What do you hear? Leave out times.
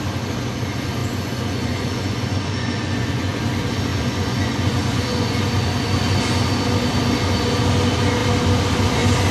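CSX freight train led by two GE AC4400CW diesel-electric locomotives approaching and passing.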